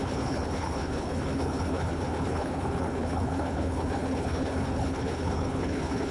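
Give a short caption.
Construction machinery running steadily.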